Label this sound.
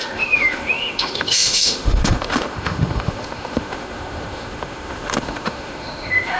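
budgie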